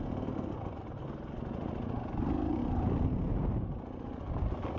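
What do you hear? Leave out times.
Enduro motorcycle engine running as the bike is ridden down a rough dirt trail, heard close up from the bike itself, loud and continuous with its note and level changing as the rider works the throttle.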